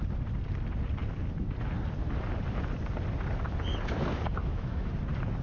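Wind buffeting the camera of a downhill mountain bike descending a dirt trail at speed, with the tyres running over dirt and stones and the bike rattling and knocking. A brief high note sounds about three and a half seconds in.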